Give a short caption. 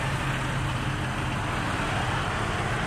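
A vehicle driving on a road: a steady low hum from the engine and drivetrain under an even rush of tyre and road noise.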